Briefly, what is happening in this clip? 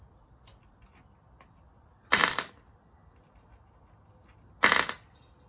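Cox .049 two-stroke glow engine being hand-flipped for starting.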